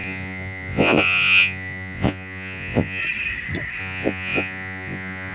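A handful of sharp clicks and knocks of plastic containers being handled, the loudest two about a second apart near the middle, over a faint steady high-pitched tone.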